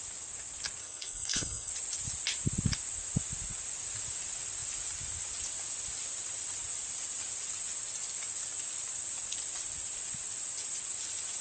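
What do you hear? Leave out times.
Steady high-pitched chirring of insects, crickets by the sound of the tagging.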